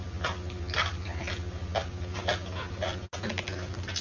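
Close-up biting and chewing of chewy spicy strips eaten with chopsticks: a string of short, wet crunches and mouth clicks, each under a second apart. A steady low hum runs underneath.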